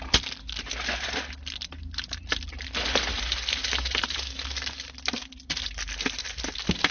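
A plastic Gatorade bottle being shaken hard by hand, the liquid sloshing and the plastic crackling in rapid, dense clatters that grow busier about two and a half seconds in.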